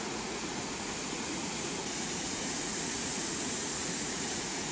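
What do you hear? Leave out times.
Steady rush of falling water from the Tamda Ghumar waterfall, where the Indravati river drops about 100 feet.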